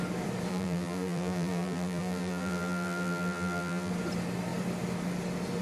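Steady room hum of equipment or ventilation, with a low drone, and a faint thin high tone that comes in about two seconds in for a second and a half.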